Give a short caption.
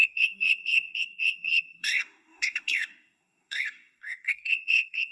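Male cockatiel singing.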